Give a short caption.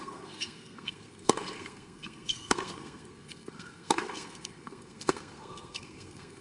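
Tennis rally on a hard court.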